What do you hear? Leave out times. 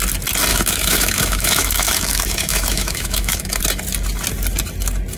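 Ruffles potato chip bag crinkling and crackling in the hands as someone rummages inside it for a chip, an irregular run of sharp crackles.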